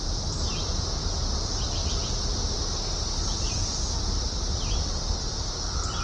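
Chorus of periodical cicadas: a steady, high-pitched shrill with short downward chirps over it every second or so. About five and a half seconds in, a lower-pitched cicada drone and a low hum come in and the sound grows louder.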